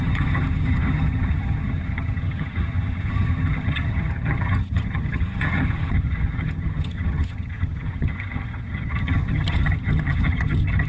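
Wind rushing and buffeting over the microphone of a camera mounted on a hang glider's wing: a loud, low rumble with scattered crackles as the glider flies low over the field and lands.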